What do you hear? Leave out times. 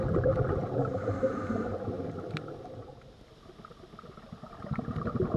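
Scuba diver's exhaled breath bubbling out of the regulator, heard underwater: a gurgling rush of bubbles in two long bursts.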